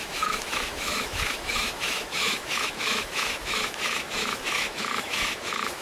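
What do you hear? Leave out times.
Bow-drill fire starting.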